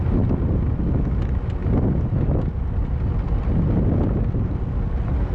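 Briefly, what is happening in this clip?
Wind buffeting the microphone of a camera on a moving velomobile, a loud steady rumble.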